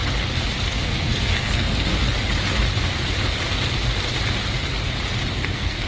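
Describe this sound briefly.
Heavy rain pouring steadily onto a wet street and pavement during a thunderstorm, a constant hiss with a low rumble underneath.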